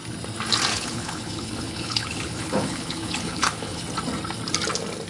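Running water with scattered small splashes and drips, fading out near the end.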